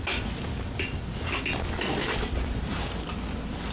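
A few light clicks and taps of objects being handled on a workbench, spread over the first couple of seconds.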